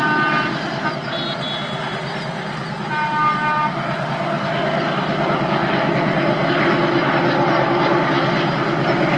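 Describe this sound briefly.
Pair of ALCo diesel locomotives running, their engines growing louder as they approach.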